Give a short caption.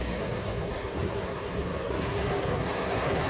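Ocean surf: waves breaking and washing in.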